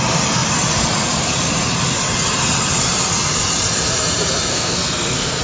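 A steady rushing, hissing noise with a low rumble underneath, unchanging throughout.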